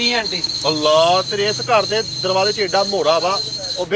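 Crickets chirping in a steady, high, unbroken trill under men's voices talking. The trill cuts off suddenly at the very end.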